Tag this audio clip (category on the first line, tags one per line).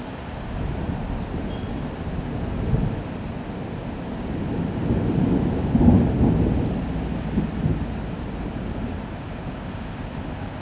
Soundscapes > Nature
cars
storm
trees
Georgia
thunder